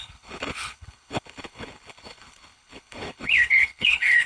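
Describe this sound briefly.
Common blackbird singing.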